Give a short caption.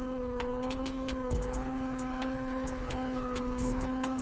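Kawasaki ZX-6R 636 inline-four engine at motorway speed.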